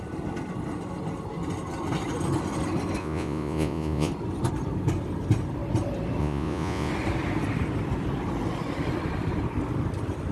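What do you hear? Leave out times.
Tram running on its rails.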